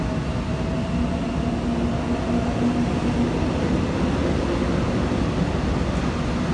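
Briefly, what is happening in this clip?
Seoul Metro Line 1 first-batch electric train pulling away from the platform.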